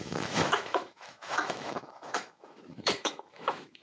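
A series of irregular, sharp taps and knocks, about a dozen in four seconds, with a short rustling noise near the start.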